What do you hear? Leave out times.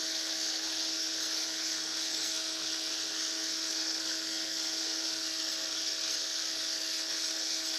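Fabric-cleaning extraction machine's vacuum motor running steadily with a strong hiss.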